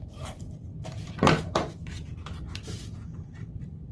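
Cardstock layers being handled and pressed together on a cutting mat: soft paper rubbing, with two short rasping strokes about one and a half seconds in, then a few light scrapes.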